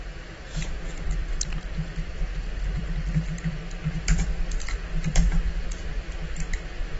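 Irregular clicks of a computer keyboard and mouse, starting about half a second in, over a low steady hum.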